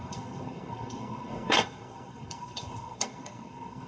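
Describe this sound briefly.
Sharp metal clicks and taps from a screwdriver working screws out of a Yamaha THR10X guitar amp's casing.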